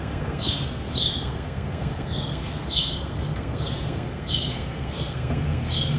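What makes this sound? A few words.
plastic wrap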